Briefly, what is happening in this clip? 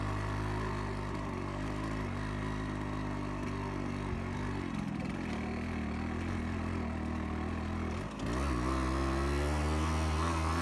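Yamaha RX-100's two-stroke single-cylinder engine running under way on the motorcycle.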